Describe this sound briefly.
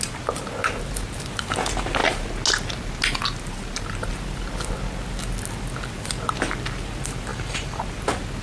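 Mouth sounds of someone sucking and crunching a pressed ramune-type candy.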